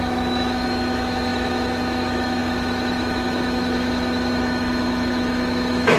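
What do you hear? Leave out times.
Ercolina Mega Bender 030 mandrel tube bender running with a steady machine hum.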